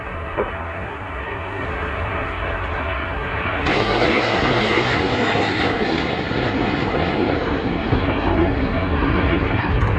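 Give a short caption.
McDonnell Douglas MD-11 trijet's engines at takeoff power as it lifts off and climbs away.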